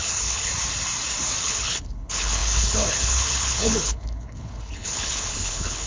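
Aerosol can of EGR and carburettor cleaner spraying into a mass airflow sensor: a loud hiss in three long bursts, broken briefly about one and a half seconds in and for about a second near three and a half seconds in.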